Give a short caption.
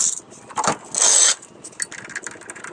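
Metal jack and jack stand under a side-by-side being worked, ratcheting and clicking in several short bursts.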